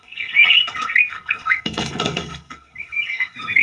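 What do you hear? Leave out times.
A small bird chirping close by in short calls.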